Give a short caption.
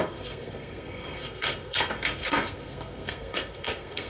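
A deck of oracle cards being shuffled by hand: a run of irregular soft clicks and slaps.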